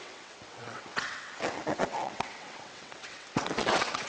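Room noise with a few sharp clicks and knocks spread through it, and a brief faint murmur.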